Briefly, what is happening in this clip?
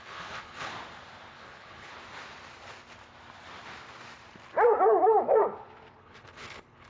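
Dogs scrambling through a pile of dry leaves, the leaves crunching and rustling.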